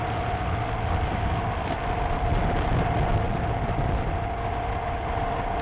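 Motorcycle running at a steady cruising speed, its engine note held steady under wind buffeting and rushing over the onboard microphone.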